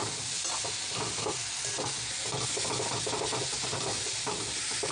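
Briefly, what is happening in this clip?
Pumpkin pieces sizzling in oil in a metal wok (kadai) as they are sautéed with spices.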